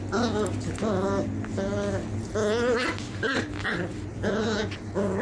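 Beagle puppies play-fighting, giving about nine short high-pitched growls and yips in a row, some with a wavering pitch.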